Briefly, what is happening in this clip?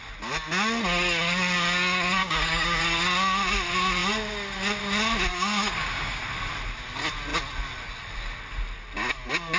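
Motocross bike engine revving hard and easing off again and again, its pitch climbing through each gear and dropping back as the throttle closes for corners, heard from on board the bike.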